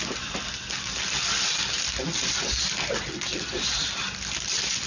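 Rustling and crinkling of a fabric blanket being handled in bed, in irregular scratchy bursts, with a few faint mumbled vocal sounds in the middle and a soft low thump near the end.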